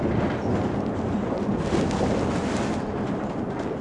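Mercedes-Benz Citaro G C2 NGT articulated natural-gas city bus under way, heard from inside: a steady rumble of engine and road noise with a few light clicks and rattles.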